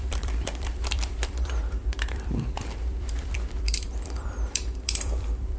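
Small screws being driven into a ShotMarker target sensor's plastic housing with a hand screwdriver, then the sensor and screwdriver handled: a run of light, irregular clicks, ticks and scrapes over a steady low hum.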